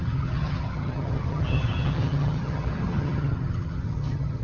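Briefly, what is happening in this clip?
Road traffic on a busy city street: cars and other motor vehicles passing as a steady low rumble.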